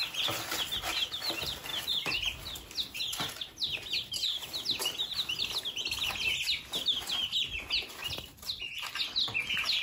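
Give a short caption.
A brood of five-day-old chicks peeping continuously: many short, high, downward-sliding peeps overlapping one another.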